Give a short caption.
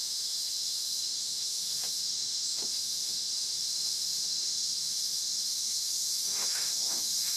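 Dense, steady, high-pitched chorus of insects buzzing and trilling without a break.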